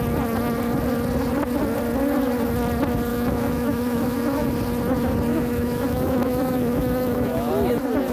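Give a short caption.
Honeybees buzzing around an opened hive as its comb frames are lifted out, a steady, close hum.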